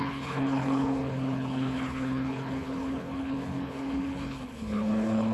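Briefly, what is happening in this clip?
Pickup truck engine held at high revs during a burnout, its rear tyres spinning and squealing on the pavement.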